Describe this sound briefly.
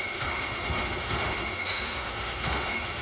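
Norfolk and Western J-class 4-8-4 steam locomotive standing with steam up, hissing steadily.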